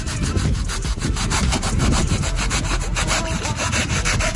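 A blade sawing rapidly back and forth through hardened expanding spray foam, cutting it off a truck bed.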